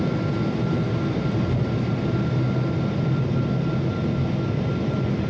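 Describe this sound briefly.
Airliner cabin noise in flight, heard from inside the cabin: a steady jet-engine and airflow rumble with a thin, steady whine above it.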